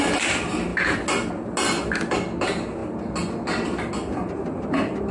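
A metal rod clinking and scraping against a hollow plastic tricycle frame as it is pushed through the frame's rear holes and the frame is handled: a run of sharp clicks and knocks, busiest in the first half and thinning out toward the end.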